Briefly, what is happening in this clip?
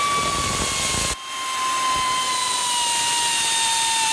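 Pneumatic 3/8-inch air ratchet running, a steady hissing whine that sinks slowly in pitch as it spins out the alternator's mounting bolts.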